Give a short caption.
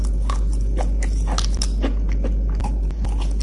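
Close-up chewing of soft wet chalk.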